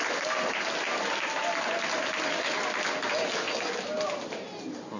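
Audience clapping, a dense patter that fades out about four to five seconds in, with a voice faintly under it.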